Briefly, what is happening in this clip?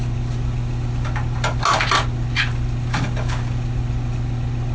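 A steady low hum, like a motor or appliance running.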